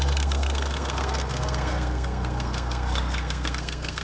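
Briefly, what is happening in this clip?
Arc welding on the steel excavator thumb.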